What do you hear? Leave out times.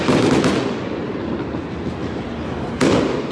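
A fireworks display.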